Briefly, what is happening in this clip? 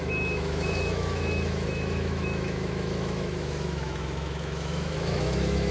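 Propane-fuelled Caterpillar forklift engine running steadily, its speed rising and falling a few times as the hydraulic mast lifts the bin of grape must.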